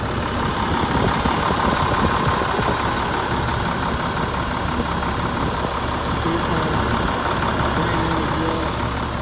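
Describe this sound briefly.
The 2004 Ford F650 dump truck's engine idling steadily, its level swelling and easing a few times.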